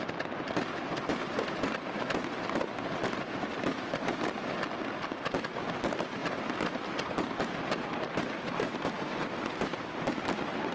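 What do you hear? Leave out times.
Daytime fireworks barrage: a dense, continuous run of bangs and crackling from shells and firecrackers bursting in quick succession.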